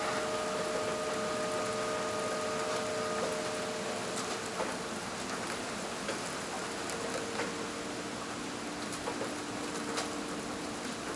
Soundscapes > Urban
Part of my "Aeolian Harp" pack. An interior domestic soundscape, with an aeolian harp playing in the wind as it begins to rain. The aeolian harp sits in a windowsill with the breeze coming in through the window. The aeolian harp is a prototype that I have made, and is constructed of maple plywood and mahogany, with nylon guitar strings tuned in unison to G3. This has been edited, with various cuts crossfaded due to wind noise that I had not accounted for. Featuring:
rain
wind in trees outside, rustling bushes and leaves
sounds of human activity inside and outside, including shuffling of drawing pencils in a case
Recorder: Sony PCM-D50, 90-degree mic pattern, no wind sleeve.